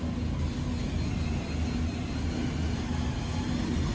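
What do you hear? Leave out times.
A steady low mechanical rumble with a hum, unchanging throughout.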